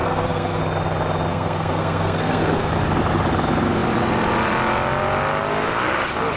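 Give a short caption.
Twin-turbo V8 of an outlaw radial drag-racing Mustang at full throttle, its pitch rising and falling through gear changes as it passes.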